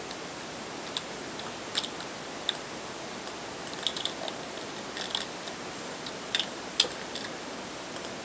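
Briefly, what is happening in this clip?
Computer keyboard keys being typed in short, scattered bursts of a few keystrokes.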